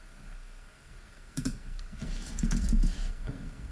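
A short run of keystrokes on a computer keyboard, starting about one and a half seconds in, as a font name is typed into a search box.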